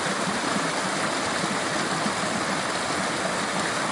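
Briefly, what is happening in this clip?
Waterfall running: a steady, even rush of falling water.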